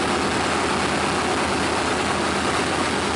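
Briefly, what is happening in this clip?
Chevy small-block V8 truck engine idling steadily.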